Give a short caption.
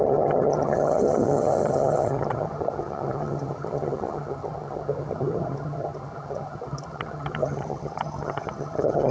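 Scuba diver's breathing heard underwater through the regulator.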